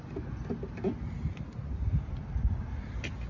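Low, uneven outdoor rumble with faint knocks, and one sharper knock about two and a half seconds in.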